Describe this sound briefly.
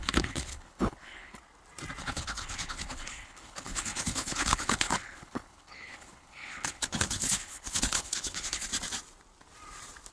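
Plastic cling film crackling and rustling as it is cut open with a knife and pulled apart by hand, in several short bursts with brief pauses between them.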